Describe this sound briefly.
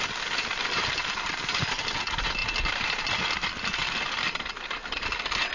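Floor jacks being pushed by the handle over gravel and dirt, a continuous scraping and rattling. First the red floor jack's small stock wheels grind and skid across the ground.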